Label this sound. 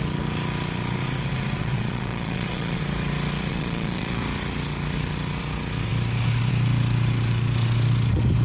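snowblower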